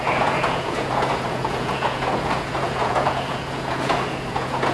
Rainy Day, Inside the restaurant, Frog calls
Zoom H2n MS+XY
Nantou County, Taiwan, 5 September 2015